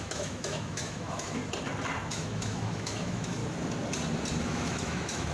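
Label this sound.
kitchen work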